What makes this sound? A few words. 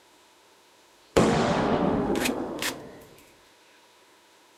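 gunshot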